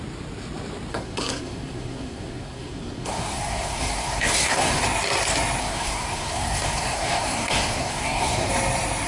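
Stiff paper trading cards being handled and flipped through, one card slid behind another: a few short clicks and snaps of card against card, with a sharper click near the end, over a steady low hiss.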